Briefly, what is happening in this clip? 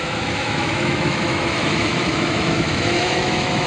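Large octocopter hovering and flying overhead: its eight electric motors and propellers make a steady hum of several close pitches that waver as the rotor speeds change.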